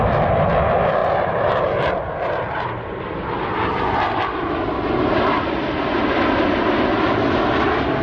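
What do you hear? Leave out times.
Jet roar of the Blue Angels' F/A-18 Hornets flying past in formation.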